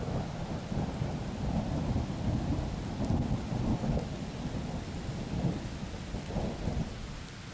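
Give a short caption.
Thunder over steady rain.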